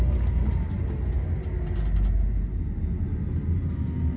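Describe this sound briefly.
Running noise of a moving vehicle: a steady low rumble with faint whining tones that slowly rise and fall in pitch.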